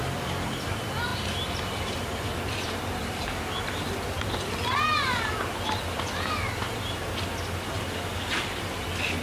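A few short animal calls, each rising and then falling in pitch: one at the start, two close together about five seconds in and another a second later, over a faint steady low hum.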